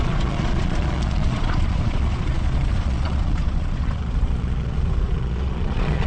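Mitsubishi Shogun Sport's 2.5-litre diesel engine running as the SUV creeps through deep mud on street tyres, with its revs rising near the end.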